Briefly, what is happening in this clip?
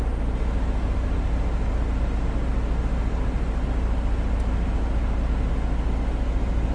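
A car engine idling steadily: an even, low hum that does not change.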